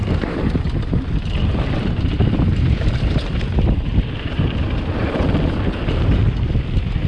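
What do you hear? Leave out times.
Wind buffeting the microphone in a steady, gusty rumble, over the wash of ocean surf.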